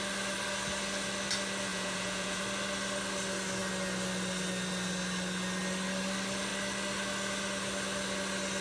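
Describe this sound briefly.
KitchenAid stand mixer's motor driving its pasta roller attachment as a sheet of ravioli dough is fed through.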